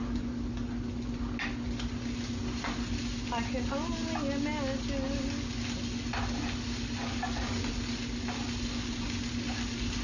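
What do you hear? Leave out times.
Food frying and sizzling in a pan.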